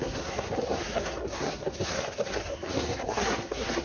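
Wind buffeting the microphone over repeated splashes of small waves against the bow of an inflatable boat moving slowly through light chop.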